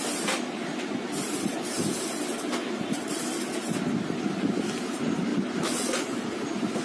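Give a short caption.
A child's bicycle being pedalled over a hard tiled floor: its wheels rolling with a few sharp knocks and brief hissing rushes, over a steady hiss.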